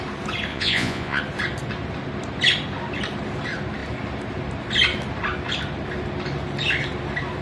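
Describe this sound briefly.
A flock of budgerigars chirping and chattering.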